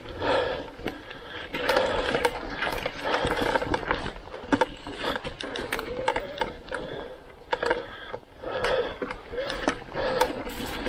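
Mountain-bike tyres rolling over dry fallen leaves and twigs on a forest trail, a dense, irregular crackling and clicking with recurring rustling swells.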